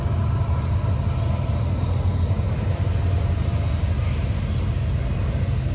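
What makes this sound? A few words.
freight train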